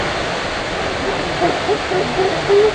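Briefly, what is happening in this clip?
Steady rush of a waterfall.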